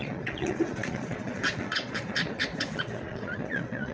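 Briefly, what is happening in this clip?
Budgerigars warbling and chattering: a quick, uneven stream of short chirps, clicks and little whistled glides, the contented 'happy' chatter of pet budgies.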